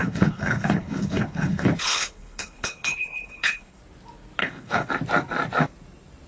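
Stone pestle rolled and rubbed back and forth on a flat grinding stone (shil-nora), grinding wet spice paste: a gritty rasping at about five strokes a second. The strokes stop about one and a half seconds in and resume briefly around four and a half seconds in.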